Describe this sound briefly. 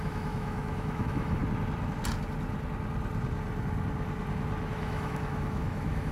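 Heavy diesel engine idling steadily.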